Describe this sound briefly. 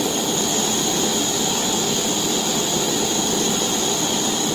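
FunOwlet refillable butane torch burning with its flame turned up: a steady rushing hiss of gas and flame.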